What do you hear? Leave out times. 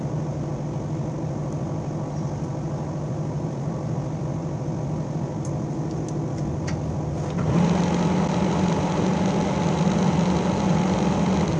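Horizontal boring machine running, its boring bar turning in the rear main seal bore of a cast-iron Ford 302 block to open it up for a one-piece seal.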